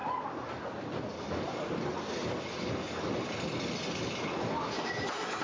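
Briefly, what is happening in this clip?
Wooden roller coaster train, the Giant Dipper, rattling and clacking along its wooden track.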